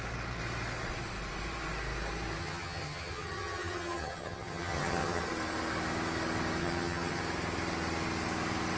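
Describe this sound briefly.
Electric winch on a Mercedes Sprinter's front bumper hauling the stuck van forward by its cable, with the van's engine running.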